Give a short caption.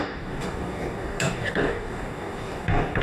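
Claw hammer driving a nail into a cedar ledger board.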